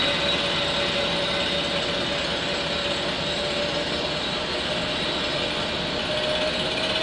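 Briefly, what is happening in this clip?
Vertical milling machine running with its spindle at about 1,000 RPM while the table feeds the exhaust manifold along under the cutter.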